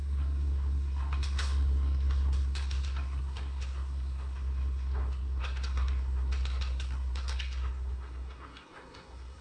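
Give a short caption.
Hand screwdriver turning the mounting screws of a Schlage smart deadbolt: scattered small metallic clicks and ticks, in clusters. Under them a steady low rumble.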